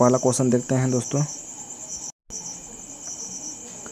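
Insects chirping steadily in the background, a high, evenly pulsing trill. The audio cuts out completely for a moment about two seconds in.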